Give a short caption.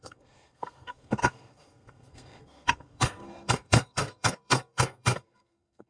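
Metal transfer-case parts knocking and clicking against each other: irregular sharp knocks.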